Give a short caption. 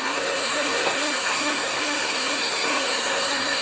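Moulinex electric hand mixer running steadily, its beaters whipping an ice-cream base in a steel bowl.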